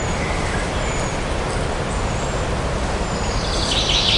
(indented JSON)
{
  "title": "Bonaforth, Höllegrundsbach Deutschland - Höllegrundsbach 02 no water during summer",
  "date": "2012-05-25 17:42:00",
  "description": "recording in the dry creek bed of the Höllegrundsbach. There is no water during summer or like now hot spring.",
  "latitude": "51.40",
  "longitude": "9.61",
  "altitude": "236",
  "timezone": "Europe/Berlin"
}